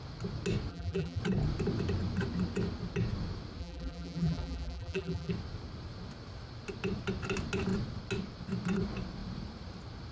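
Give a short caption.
Scattered runs of small metallic clicks and ticks: a hand screwdriver snugging the cover-plate screws on an e-bike's direct-drive hub motor.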